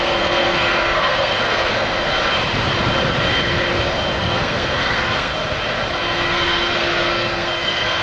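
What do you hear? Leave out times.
Jet engines of a taxiing Boeing 747 freighter running at low taxi thrust, a steady roar with a held tone.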